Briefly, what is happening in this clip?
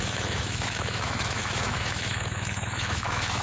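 Water gushing from a lay-flat irrigation hose onto dry soil and dried leaves at the base of a grapevine, a steady splashing rush.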